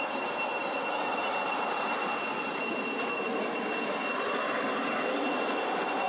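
Steady outdoor background noise with a constant high-pitched whine, getting a little louder about four seconds in.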